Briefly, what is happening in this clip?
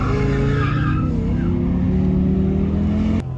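Porsche 911 GT3 RS flat-six revving hard in repeated rising sweeps.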